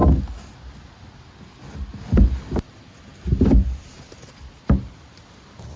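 About five dull thumps and knocks on the weathered wooden boards of a trap box, the first the loudest, spread irregularly over several seconds.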